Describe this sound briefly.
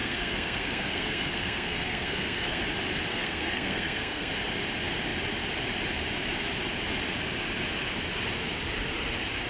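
Waterfall roaring.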